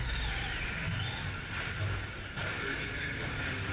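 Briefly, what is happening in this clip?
Electric 1/10 short-course RC trucks with 17.5-turn brushless motors racing on a dirt track, their high motor whine over a steady hiss of tyres on dirt.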